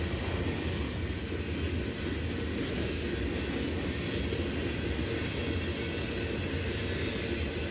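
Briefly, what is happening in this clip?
Empty covered hopper cars of a freight grain train rolling steadily past on the rails, the sound sitting mostly low.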